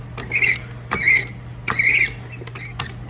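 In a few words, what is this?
ink roller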